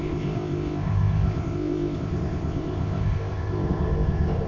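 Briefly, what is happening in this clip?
Case IH 7130 tractor's diesel engine running steadily under load while pulling a harrow, heard from inside the cab.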